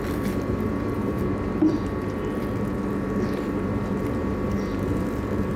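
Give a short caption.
A vegetable sauce thickened with cornstarch slurry cooking in a frying pan, over a steady hum, with about eight sharp clicks of a utensil against the pan spread through.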